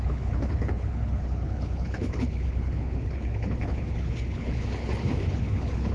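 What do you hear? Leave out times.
Miniature railway train on the move, heard from an open carriage behind a small diesel locomotive: a steady low rumble of engine and wheels on the track, with scattered short clicks.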